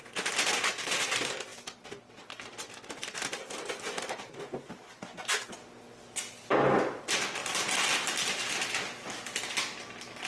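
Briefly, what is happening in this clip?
Masking tape being pulled off the roll in short rasping rips and pressed down along the edge of masking paper, with paper crinkling and a few sharper knocks between pulls.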